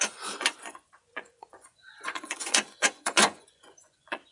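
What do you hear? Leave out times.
Hand ratchet clicking in short, irregular runs with metal clinks as a bolt under the car is tightened.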